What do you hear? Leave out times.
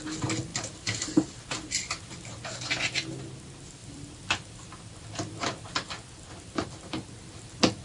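Hands working at the plastic housing of a VW fresh air box: scattered small clicks, taps and scrapes.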